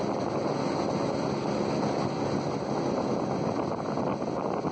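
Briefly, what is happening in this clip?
Small aluminium boat under way on a river: a steady outboard motor running, with wind buffeting the microphone and water rushing along the hull.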